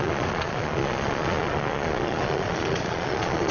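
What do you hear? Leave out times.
Steady rushing outdoor noise.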